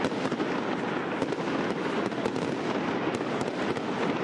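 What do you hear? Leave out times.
Fireworks display firing without let-up: a dense barrage of rapid crackles and bangs from ground fountains and aerial shells that burst into crackling sparks.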